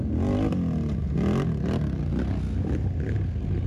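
ATV engine revving, its pitch rising and falling several times over a steady idle.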